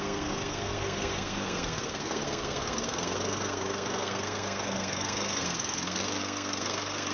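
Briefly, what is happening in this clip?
Small gasoline engine of a walk-behind lawn mower running steadily.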